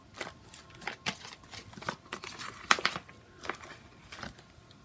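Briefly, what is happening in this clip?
Craft supplies being handled and rummaged through on a work table: irregular sharp clicks and taps with light rustling, as of markers and paper being picked up and put down.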